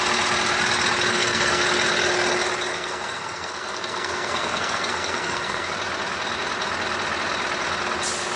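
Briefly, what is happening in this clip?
Scania R620's V8 diesel idling steadily.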